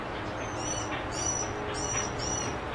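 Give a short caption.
A small bird chirping.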